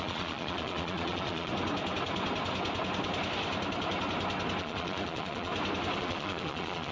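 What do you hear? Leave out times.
Stationary diesel engine of a lift-type concrete mixer running steadily under load, driving the turning drum and the hoist that raises the loaded skip up the tower.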